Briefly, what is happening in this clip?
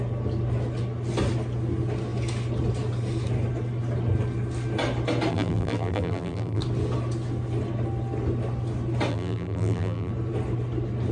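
Kitchenware handled at a stove: scattered clicks and knocks of pots, utensils and cupboard doors.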